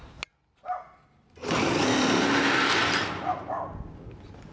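Cordless drill running at speed for about a second and a half, driving a screw through the bottom lip of a lattice fence-extension panel into the fence, after a short click.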